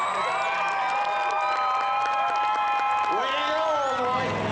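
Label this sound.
pickup truck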